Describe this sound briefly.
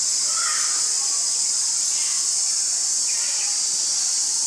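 Steady high-pitched insect chorus, with faint scattered chirps.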